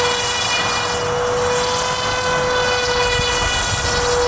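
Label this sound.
RC airplane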